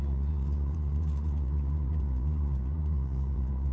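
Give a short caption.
Steady low rumble of an airliner cabin.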